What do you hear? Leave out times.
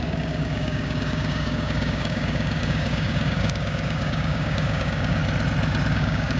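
A couple of switch clicks.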